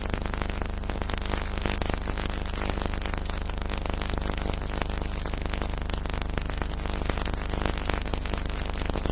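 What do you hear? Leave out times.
Steady hiss and electrical hum with a constant scatter of crackle, the noise of an old film soundtrack; no other sound stands out.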